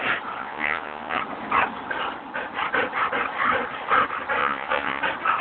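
A standard poodle and a golden retriever tussling: a rapid, irregular run of short dog sounds and panting, several a second.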